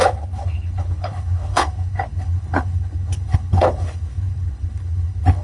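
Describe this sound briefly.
Irregular clicks and light knocks of small wooden and metal parts being handled and fitted together by hand, a few of them sharp, over a steady low hum.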